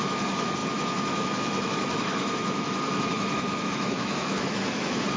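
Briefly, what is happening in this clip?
Helicopter heard from inside the cabin, its engine and rotor running steadily with a steady high whine.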